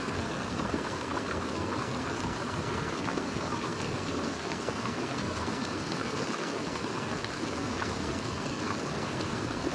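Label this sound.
river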